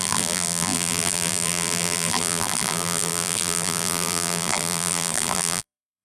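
Scattered light clicks and crackles, a few at a time, over a steady low hum; the sound cuts out completely for about half a second near the end.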